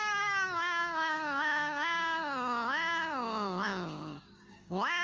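Domestic cat yowling in one long drawn-out call that wavers up and down in pitch and slides down at the end. After a short pause it starts a second yowl that rises in pitch near the end.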